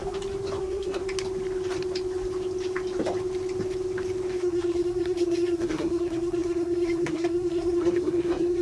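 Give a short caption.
Light clicks and scratches of a screwdriver turning small screws into the brush end plate of a starter motor, over a steady hum that wavers slightly in pitch.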